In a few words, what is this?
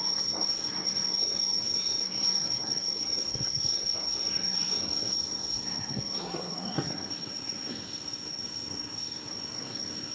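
insects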